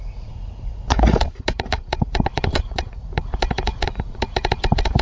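A fishing reel clicking in rapid, irregular sharp clicks as a hooked bowfin is played on a rod. The clicks start about half a second in, just after a brief louder rustle.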